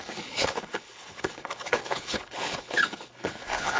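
Cardboard box being handled: a string of light taps, scuffs and rustles at irregular intervals.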